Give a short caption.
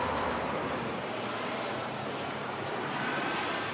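Steady city traffic noise.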